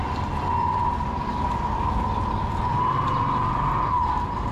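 City street traffic rumbling, with a steady whining tone running through it that wavers briefly in the middle.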